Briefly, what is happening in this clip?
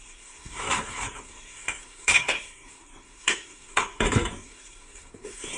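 A few sharp clanks of a stainless steel pot handled in a sink.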